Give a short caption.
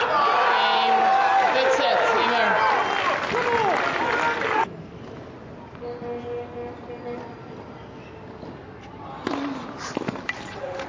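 Tennis rally.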